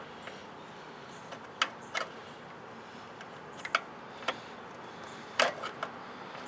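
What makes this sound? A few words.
screwdriver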